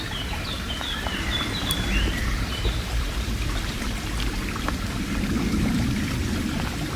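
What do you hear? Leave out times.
Outdoor ambience.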